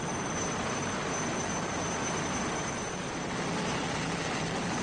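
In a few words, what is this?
aircraft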